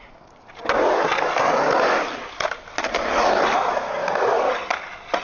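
Skateboard wheels rolling across a concrete bowl. The board drops in with a sharp clack about a second in, then a loud, even rumble follows with a few more sharp clacks.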